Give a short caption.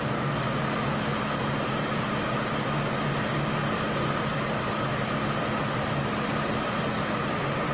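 Rows of polypropylene tape winding machines running, a steady mechanical hum with a few constant tones over an even hiss.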